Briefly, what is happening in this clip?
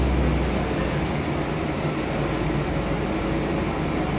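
Scania N230UD double-decker bus heard from the upper deck while under way: a deep diesel engine rumble with road and body noise.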